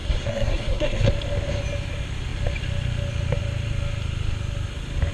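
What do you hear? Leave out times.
Motor scooter engine running at a steady cruising pace, with a constant hum and wind rumbling on the microphone.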